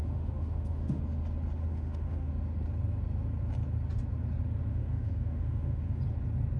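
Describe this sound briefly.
Steady low rumble of a motor vehicle running without a break.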